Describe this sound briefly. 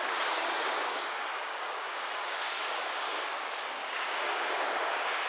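Small waves washing against a lakeshore.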